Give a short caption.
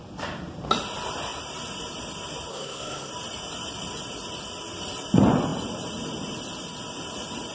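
Industrial electrostatic powder-coating gun spraying, a steady hiss of air and powder.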